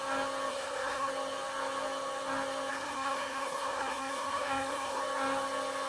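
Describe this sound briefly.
Home-built CNC router's spindle motor whining steadily as the bit mills into a fibreboard (MDF) sheet.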